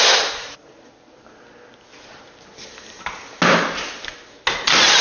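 Tape measure blade being pulled out and run back: three short sliding rasps, each starting sharply and fading within a second, the first and last loudest.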